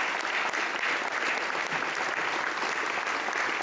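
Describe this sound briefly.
Audience applauding, a long steady round of clapping.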